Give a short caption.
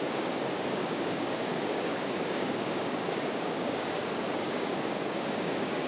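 River rapids: whitewater rushing steadily over rocks, a constant even roar.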